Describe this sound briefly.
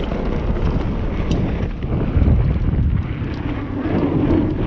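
Downhill mountain bike running down a dirt trail: steady wind rush on the microphone over the rumble of tyres on dirt, with frequent short clicks and rattles from the bike over bumps.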